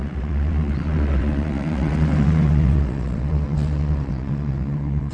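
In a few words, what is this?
engine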